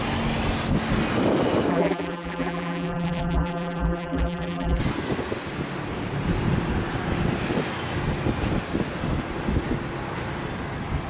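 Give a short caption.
Steady roadside traffic noise.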